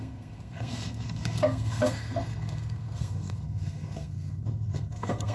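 Metal parts knocking and clinking in an engine bay as a part is worked into place around the exhaust manifold: two sharp knocks about one and a half seconds in, then a run of lighter clicks near the end, over a steady low hum.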